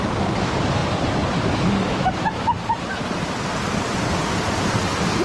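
Water from a small waterfall rushing steadily over rocks into a pool, with a few short, sharper sounds about two and a half seconds in.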